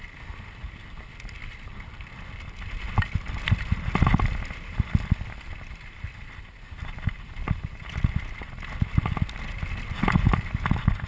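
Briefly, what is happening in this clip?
Trek Remedy full-suspension mountain bike rolling fast down a rocky gravel trail: a steady crunch and rattle of tyres, chain and frame over loose stones, with wind buffeting the microphone.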